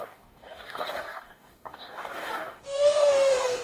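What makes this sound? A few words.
water splashing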